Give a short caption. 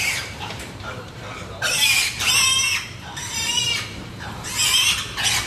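Weaned piglets squealing in repeated shrill bursts.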